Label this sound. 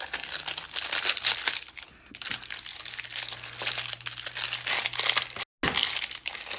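plastic packaging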